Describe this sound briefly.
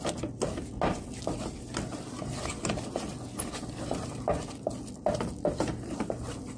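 Wooden spoon stirring and scraping thick choux paste in a stainless steel saucepan.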